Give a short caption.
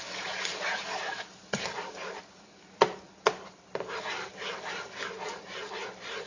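A spoon stirring and scraping around the bottom of a pot of melting butter, in a steady rhythmic back-and-forth.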